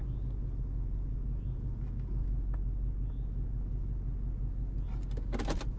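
Pickup truck running and rolling slowly over a dirt track, heard from inside the cab as a steady low engine and road rumble. Near the end, a quick run of sharp clicks and rattles.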